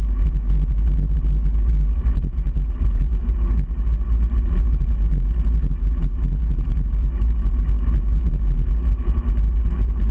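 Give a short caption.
Steady, loud wind buffeting and road rumble on the microphone of a GoPro Hero 3 mounted on the handlebars of a moving bicycle.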